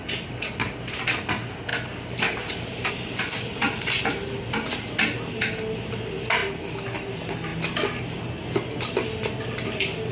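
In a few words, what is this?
eating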